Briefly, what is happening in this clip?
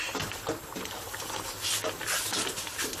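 A utensil knocking and scraping against a metal cooking pot as a stew is stirred, a few scattered clicks over a low steady hum.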